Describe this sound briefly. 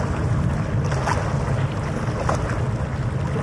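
Harbour ambience: wind buffeting the microphone over waves on the water, with a steady low hum of boat engines underneath.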